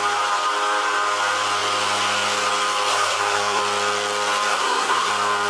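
Motorized insecticide fogging machine running with a loud, steady, even-pitched drone while fumigating a house.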